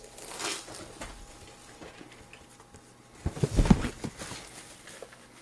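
Plastic shrink-wrap being torn and peeled off a cardboard model-kit box, with faint crinkling. A little past halfway there is a louder spell of rustling and a few knocks as the box is handled.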